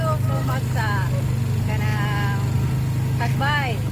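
Motorcycle engine of a tricycle (motorcycle with sidecar) running steadily while under way, a constant low drone, with a woman's voice talking over it.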